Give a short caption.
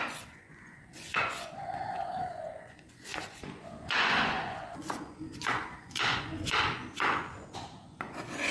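Knife cutting tomato and cucumber on a wooden cutting board: irregular sharp knocks of the blade striking the wood, mixed with longer scraping and slicing noises.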